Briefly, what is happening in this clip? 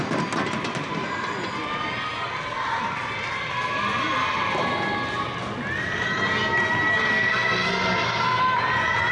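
Soft tennis rally: the rubber ball is struck by rackets and bounces on the floor in a string of sharp hits.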